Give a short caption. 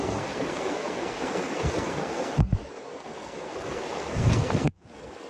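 River water rushing in a steady hiss.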